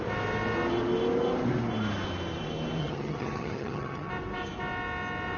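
Street traffic with vehicle horns honking about three times, each held for a second or so, over the steady noise of passing vehicles, one of whose engines rises and falls in pitch early on.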